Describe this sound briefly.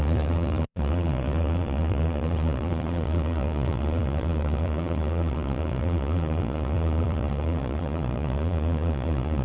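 A boat's engine running steadily, a low hum under a broad rushing noise of wind and water.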